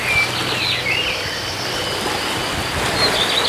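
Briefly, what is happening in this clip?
Forest ambience: many birds chirping and calling in short, quick notes over a steady high insect trill, like crickets.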